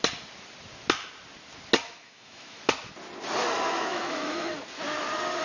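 Four sharp wooden knocks about a second apart, then two long breaths blown into campfire embers to fan the flames, the second with a faint whistle in it.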